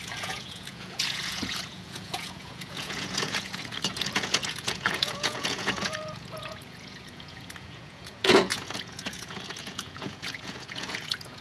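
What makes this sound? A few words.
pouring water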